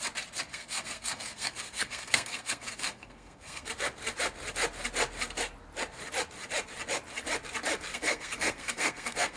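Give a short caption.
Handsaw cutting through a deer skull clamped in a skull-cutting jig: quick back-and-forth strokes of the blade through bone.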